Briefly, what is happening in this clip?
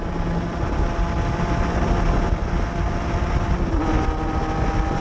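A 50cc two-stroke motorcycle engine running at steady cruising revs, its pitch slowly rising.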